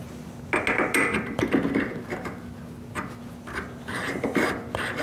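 Metal-on-metal clicking and scraping as a steel rod is worked into the bore of a part chucked in a stopped lathe, a fit check. It is a string of light clicks, knocks and rubs starting about a second in.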